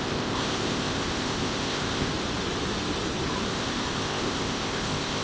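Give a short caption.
Flood-swollen creek rushing over rocks and ledges in rapids, a loud, steady rush of water.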